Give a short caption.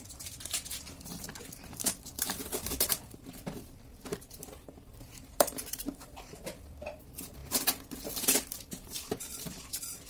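Plastic packing tape being peeled and ripped off a cardboard parcel: irregular crackling rips and rustles, with a few sharp snaps.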